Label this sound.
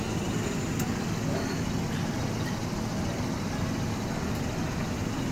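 restaurant ambience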